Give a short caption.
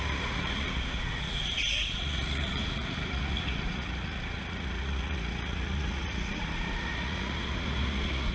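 Go-kart motor running at speed, its pitch rising and falling through the corners, over steady rumble and rushing noise.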